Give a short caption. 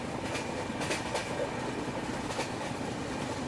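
Passenger train running at speed, heard from on board: a steady rumble of the coach's wheels on the track.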